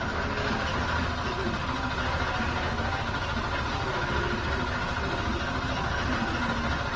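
A steady low rumble that runs on without a break at an even level.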